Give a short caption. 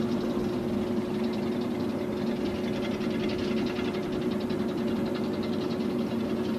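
Fendt 415 Vario tractor's four-cylinder diesel running steadily under load while pulling a Krone Comprima round baler that picks up and bales a windrow of alfalfa.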